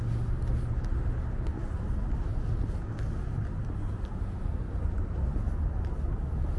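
Steady low rumble of city traffic, an even drone without breaks, with a few faint ticks above it.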